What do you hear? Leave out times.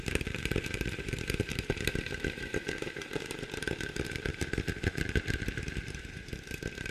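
Fast fingertip tapping processed with heavy echo and reverb, blurring into a dense, continuous rattle.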